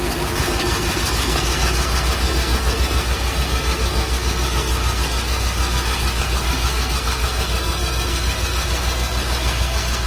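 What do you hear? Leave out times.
Diesel freight locomotive's engine running with a steady low hum.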